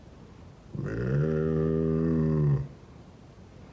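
A man's drawn-out, steady "hmmm" hum, one low held note of about two seconds starting about a second in.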